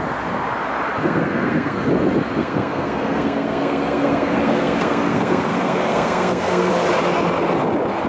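EU07 electric locomotive hauling a passenger train, approaching with a steady rumble. A set of low humming tones comes in about three seconds in.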